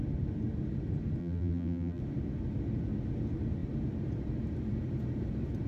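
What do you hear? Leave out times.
Steady low rumble of a car on the move, heard from inside the cabin: tyre and engine noise that eases a little as the car slows into queuing traffic.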